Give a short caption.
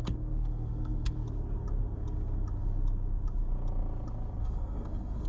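Car interior noise while driving: a steady low rumble of engine and tyres on the road.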